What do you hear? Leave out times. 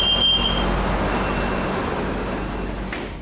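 BTS Skytrain car standing at a station with its doors open: a steady hum from the train.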